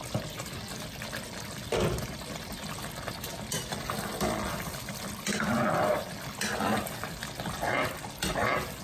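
A spoon stirring thick, simmering cream sauce in a saucepan, with wet squelching and bubbling and light knocks of the spoon against the pan. There is a sharp clack about two seconds in as the glass pan lid is set down.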